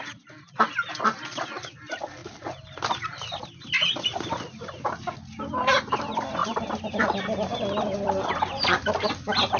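A flock of chickens clucking as they peck at food on the ground. Short calls come throughout and grow more frequent from about five and a half seconds in.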